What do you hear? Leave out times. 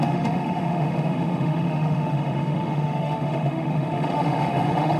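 Motorcycle engine running steadily at cruising speed, mixed with road and wind noise.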